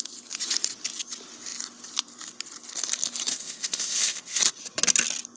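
Reese's Peanut Butter Cup wrapper being torn open and crinkled: a run of irregular crackles and rustles that stops shortly before the end.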